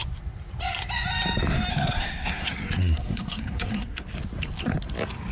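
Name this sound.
rooster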